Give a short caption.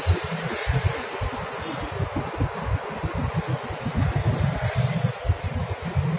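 Outdoor street ambience.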